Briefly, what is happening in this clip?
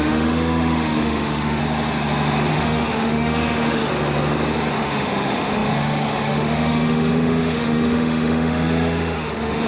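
Heavy diesel log truck engine running steadily as the loaded truck creeps along.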